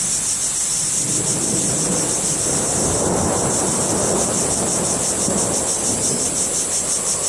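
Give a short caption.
Crickets chirring in a dense, steady high-pitched chorus with a fine rapid pulse.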